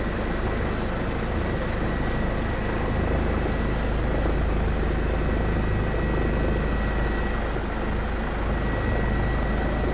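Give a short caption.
Helicopter noise during a hoist rescue hover: steady rotor and turbine sound with a thin, high, constant whine, unbroken throughout.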